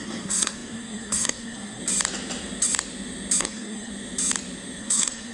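Cold welding machine pulse-welding an inside corner seam with a tungsten torch, spot by spot. Each pulse of the arc is a short crackling burst, about seven of them evenly spaced roughly three-quarters of a second apart.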